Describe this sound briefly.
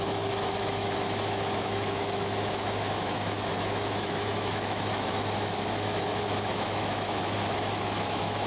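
Fendt tractor running steadily under load, driving a front-mounted PTO snow blower that throws oilseed rape through its chute: a constant engine drone with a steady whine over a dense hiss.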